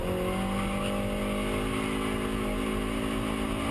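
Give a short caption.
2001 Toyota MR2 Spyder's mid-mounted 1.8-litre four-cylinder engine heard from inside the cabin, revving on track.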